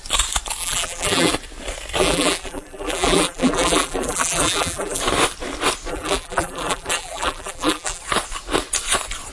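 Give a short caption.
Ice cubes coated in matcha powder being bitten and chewed, picked up close by a clip-on microphone: a continuous run of crisp, irregular crunches.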